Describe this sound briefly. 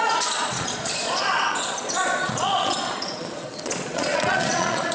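Basketball game in a gym: the ball bouncing on the hardwood court amid players and spectators calling out, in a reverberant hall.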